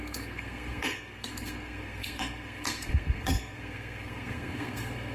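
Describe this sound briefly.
Fork and chopsticks clinking against bowls while food is picked up.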